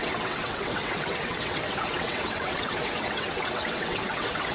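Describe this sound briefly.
Water trickling steadily.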